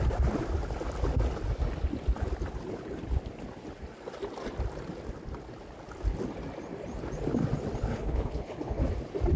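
Wind rumbling on the microphone over the sea washing against the rocks.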